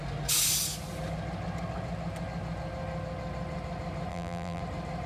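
EMD MP15 switcher locomotive's diesel engine idling steadily. A short, sharp hiss of air cuts in about half a second in.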